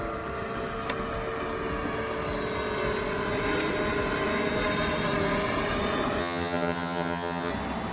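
DJI Mavic Air 2 quadcopter in flight: its propellers whine in several pitches at once that slide slowly down and back up as it circles, growing louder toward the middle and easing off near the end.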